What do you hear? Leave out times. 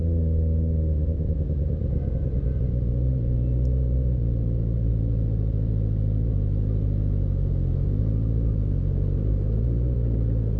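Benelli 600 GT motorcycle's inline-four engine running steadily under way. Its pitch dips and rises a little a few times with the throttle.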